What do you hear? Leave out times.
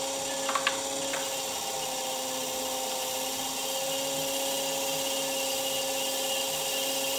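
Electric pottery wheel's motor humming steadily as the wheel head spins.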